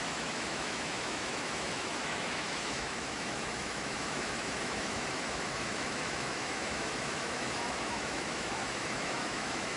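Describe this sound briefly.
Heavy rain pouring down in a tropical storm: a steady, dense hiss of rain falling on waterlogged ground and puddles.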